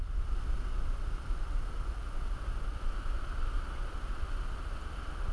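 Wind buffeting the microphone in an uneven low rumble, over a steady hiss of surf.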